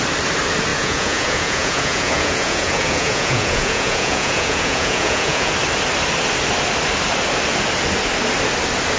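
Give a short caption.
Steady rush of a waterfall, a mountain stream pouring over rock, as an even, unbroken roar of water.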